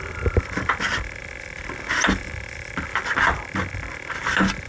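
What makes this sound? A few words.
sign slider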